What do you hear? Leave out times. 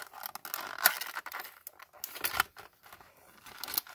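A die-cast toy car's packaging being cut and pulled open by hand: an irregular run of sharp snips, clicks and crinkles.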